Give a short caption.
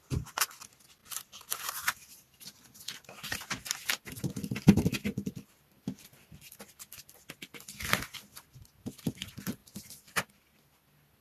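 Paper and tape-covered paper cut-outs being handled: irregular rustling, crinkling and light clicks as the pieces are picked up, folded and laid down, with a few soft knocks on the table.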